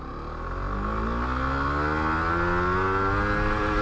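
Suzuki GSX-R150's single-cylinder engine accelerating hard in first gear, its pitch climbing steadily as the revs rise.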